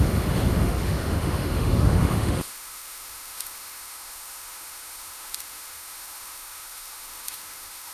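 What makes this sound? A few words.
rumble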